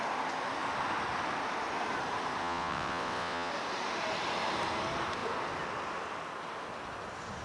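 Steady rushing of wind on the microphone over the drone of a vessel's engine.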